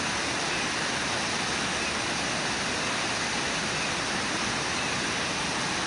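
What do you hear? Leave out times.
Steady rush of white water at Brooks Falls on the Brooks River, an even, unbroken noise.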